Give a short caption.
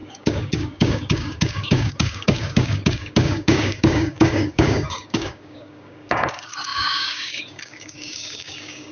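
Cheetos being pounded and crushed.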